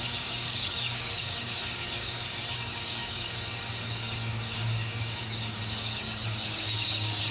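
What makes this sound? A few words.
birds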